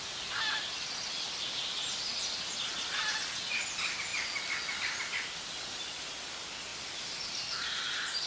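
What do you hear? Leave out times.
Several birds singing and calling: high chirps and trills throughout, and short lower calls, often in pairs.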